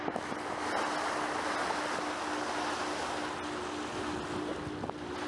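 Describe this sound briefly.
Sea water rushing along the bow of a moving longliner, with wind buffeting the microphone and a steady hum underneath.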